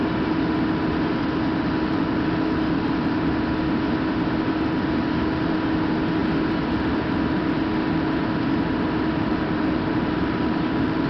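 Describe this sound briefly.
An engine running steadily at a constant speed, with a steady low hum over an even rumble.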